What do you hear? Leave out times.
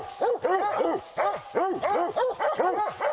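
A pack of English hounds baying at a bear, several dogs barking over one another in quick, repeated bawls with hardly a pause.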